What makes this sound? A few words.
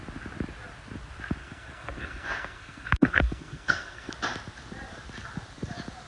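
footsteps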